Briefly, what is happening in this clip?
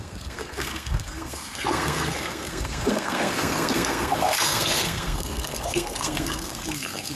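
African elephant dust-bathing, flinging sand and dirt over its body with its trunk: repeated rushing swishes of falling sand and soil.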